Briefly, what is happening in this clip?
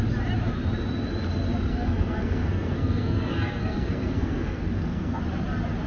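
Busy street ambience: people talking as they walk by, over a steady low engine rumble.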